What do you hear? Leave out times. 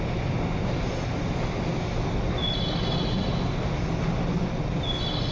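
Steady low hum of a stationary JR 201-series electric train waiting to depart, its equipment running with no motion. A short high chirping tone sounds in pairs a few times over it.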